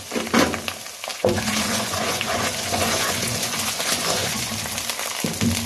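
Onion, ginger-garlic and ground spice masala sizzling steadily in hot oil in a metal pot. A spoon scrapes and stirs through it in the first second and a half, with a sharp click about one and a half seconds in, and the frying then runs on evenly.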